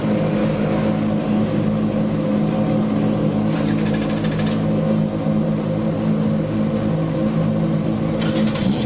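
Formula Renault 2.0 race car engines, Renault 2.0-litre four-cylinders, idling steadily after being started. Two brief high buzzing bursts cut in, about three and a half seconds in and near the end.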